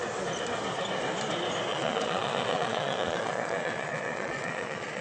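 Three-rail O-gauge model train, a streamlined steam locomotive pulling passenger cars, running past on the track: a steady sound of wheels rolling and clattering over the rails.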